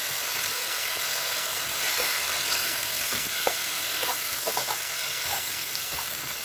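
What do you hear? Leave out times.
Chicken, vegetables and freshly added egg sizzling steadily in a frying pan while being stirred and tossed with a spatula. Scattered clicks of the spatula against the pan.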